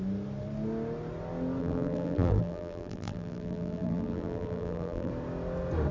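2021 Porsche Macan GTS's 2.9-litre twin-turbo V6, breathing through an MBRP cat-back exhaust and heard from inside the cabin, accelerating hard. The engine note climbs through a gear, drops sharply as the PDK gearbox upshifts about two and a half seconds in, then climbs again and upshifts once more near the end.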